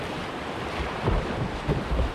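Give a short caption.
Steady rush of whitewater from moving river water, with wind noise on the microphone.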